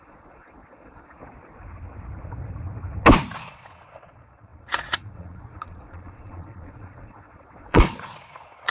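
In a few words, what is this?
shotgun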